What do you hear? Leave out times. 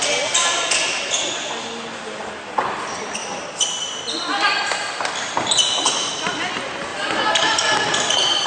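A basketball bouncing on a hardwood court, mixed with players' and spectators' voices calling out, echoing in a large gymnasium.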